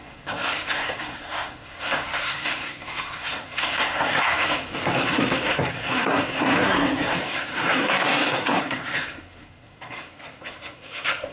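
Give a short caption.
Carbon fiber vinyl wrap film and its paper backing being handled: irregular rustling, crinkling and rubbing as the backing is peeled away and the film is pressed down by hand over a console piece, with a few sharper crackles.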